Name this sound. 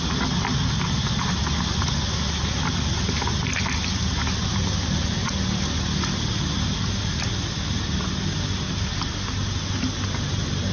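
dry leaves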